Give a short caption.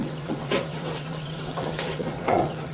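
Knocks and shuffling of a cow and calf in a wooden cattle pen.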